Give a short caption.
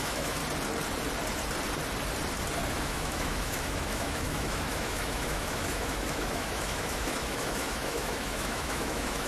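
Steady rain falling, an even hiss of drops with no distinct thunderclap.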